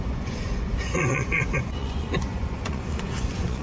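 Steady low rumble of road and engine noise inside a moving car's cabin, with a short burst of a voice about a second in.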